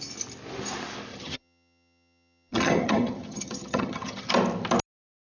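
Keys jangling and clinking in the hands, then, after a cut to silence, a metal lever door handle being worked, its latch clicking and rattling.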